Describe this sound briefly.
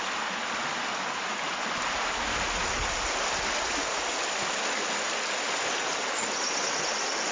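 Melendiz river rushing steadily beside the path, an even hiss of flowing water.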